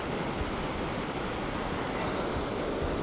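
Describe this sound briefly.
A river rushing over rocks, a steady even roar of water.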